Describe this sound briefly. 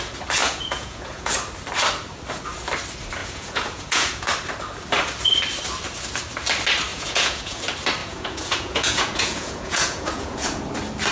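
Small slip of paper handled and folded by hand, crinkling in irregular sharp crackles, with a few short high chirps among them.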